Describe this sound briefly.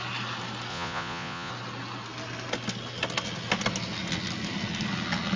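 HO-scale model trams running on their track: small electric motors whirring, with rapid fine clicking from the wheels on the rails.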